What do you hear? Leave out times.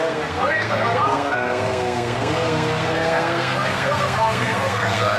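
Race car engines with their rear tyres replaced by steel-plated 'ski' rims, running and revving steadily.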